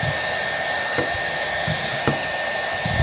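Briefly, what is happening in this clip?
Small handheld heat gun running steadily, its fan blowing hot air onto plastic film with a steady high whine.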